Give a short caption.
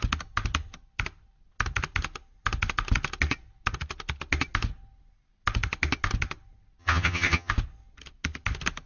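Computer keyboard typing: quick, irregular keystrokes in runs.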